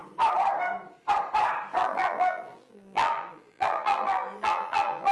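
Dog barking repeatedly and loudly, short sharp barks in quick runs of two or three, about two barks a second.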